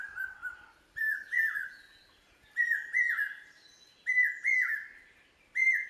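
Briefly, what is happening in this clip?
Common hawk-cuckoo calling.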